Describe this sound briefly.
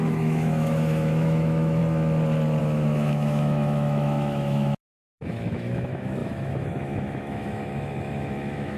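Small fishing boat's motor running steadily under way, with wind and water noise.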